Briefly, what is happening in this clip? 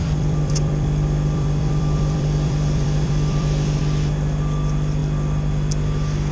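An engine running steadily, a low hum at a constant pitch.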